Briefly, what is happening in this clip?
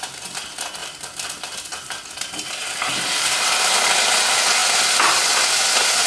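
Paneer cubes frying in hot oil in a pot.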